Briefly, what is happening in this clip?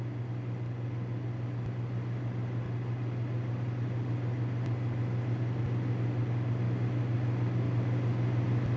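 A steady low hum with a fainter hiss above it, slowly growing louder over the whole stretch.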